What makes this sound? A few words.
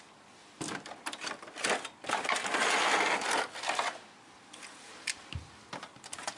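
plastic packaging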